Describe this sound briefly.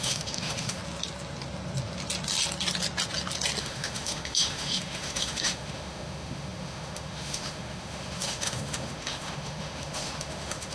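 Plastic packaging crinkling and rustling as it is unwrapped and handled, with many sharp crackles.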